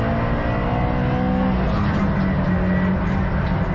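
Subaru WRX STI's turbocharged EJ20 flat-four engine, heard from inside the cabin, pulling up through the revs under hard acceleration, then easing off about a second in.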